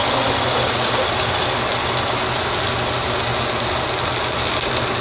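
Steady machine running noise with a low hum and a few faint ticks from the overloaded electric knife motor rig, still under power while the burnt-out motor smokes after catching fire.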